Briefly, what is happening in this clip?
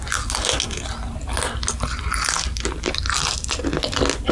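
A child biting and chewing a candied macaron: the hard sugar-glaze shell cracks and crunches in quick irregular clicks, with brief pauses between bites.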